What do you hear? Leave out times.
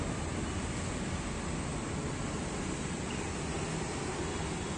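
Steady rushing noise with a low rumble and no distinct events.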